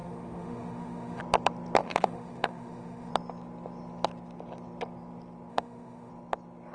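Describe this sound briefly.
Microwave oven humming steadily with two light bulbs inside.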